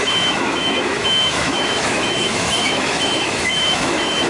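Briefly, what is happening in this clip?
Long train of stainless-steel passenger carriages rolling past, a steady wheel-on-rail rumble with a rhythmic clatter as the bogies pass.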